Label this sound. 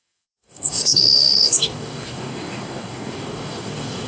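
bird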